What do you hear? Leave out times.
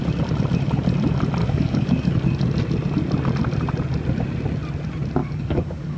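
Water lapping and splashing in small irregular ticks against the hull of a small wooden boat, over a steady low hum.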